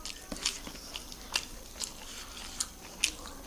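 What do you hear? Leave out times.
Two people chewing mouthfuls of roti with palak paneer, with many short wet mouth clicks and smacks.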